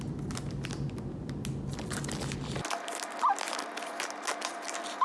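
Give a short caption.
A brief loud bump.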